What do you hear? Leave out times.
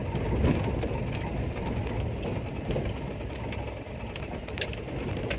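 Vehicle driving over a rough gravel road, heard from inside the cabin.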